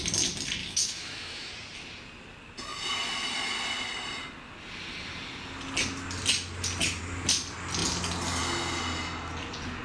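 A condom being inflated by mouth, the breath hissing in with a buzzing tone on some puffs, while bottle caps inside rattle and click against each other and the rubber. Several sharp clicks come between about five and a half and seven and a half seconds in.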